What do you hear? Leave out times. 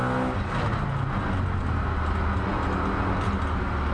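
BMW M3 E92 GT4's V8 engine heard from inside the cockpit at racing speed, the revs repeatedly climbing and falling back through the corners and gears.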